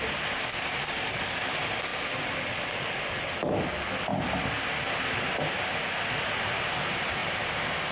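Sugar-and-water syrup boiling in a frying pan over a gas burner, a steady hiss of bubbling. The water is cooking off before the sugar caramelizes. The pan knocks against the burner grate a few times as it is swirled: once near the start, then three times in the middle.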